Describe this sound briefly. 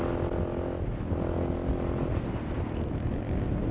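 Suzuki DR 400 dual-sport motorcycle's single-cylinder engine running under way, its pitch rising and falling with the throttle, with wind noise over it.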